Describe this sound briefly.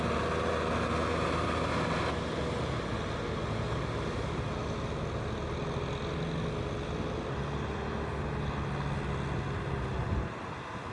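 Kubota M6040 tractor's diesel engine running under load while its rear rotary tiller churns through wet paddy mud.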